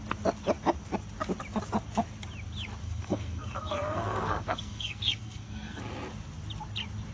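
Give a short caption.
Domestic hens clucking.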